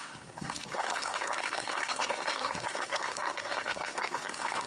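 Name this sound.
boiling pot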